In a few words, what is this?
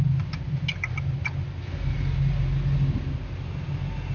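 printer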